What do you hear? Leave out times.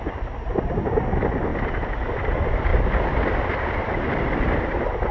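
Airflow from a paraglider in flight buffeting the camera's microphone: a loud, low rush of wind noise that swells and eases unevenly.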